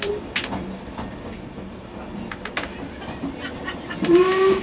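Narrow-gauge steam train heard from inside a wooden carriage: a steady running rumble with a few sharp clicks from the wheels over rail joints. A little after four seconds in, the locomotive's steam whistle gives one short blast, the loudest sound, a warning for a road crossing.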